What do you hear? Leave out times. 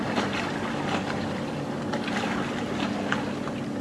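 Small waves lapping at the lake's edge in soft, irregular splashes, over a faint steady low hum.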